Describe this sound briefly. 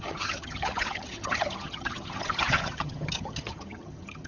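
Rubber boots wading through shallow seawater.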